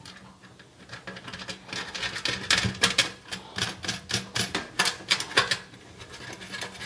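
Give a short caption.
Small metal clicks and scrapes as a screw is fitted and turned by hand in a hole in a sheet-metal UPS chassis.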